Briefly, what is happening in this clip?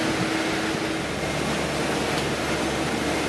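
N&N Mixer Cooker 1600S running, its mixing paddles stirring a batch as it heats.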